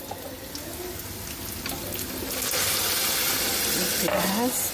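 Hot water poured into a pot of rice fried in olive oil, hissing and sizzling as it hits the hot oil; the hiss comes up about halfway through and holds. A single loud knock sounds near the end, as the pot is stirred.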